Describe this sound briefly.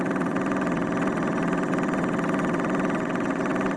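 An engine running steadily, one even drone that holds the same pitch throughout.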